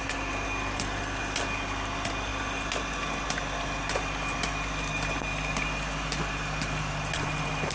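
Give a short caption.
Steady low mechanical hum of running machinery.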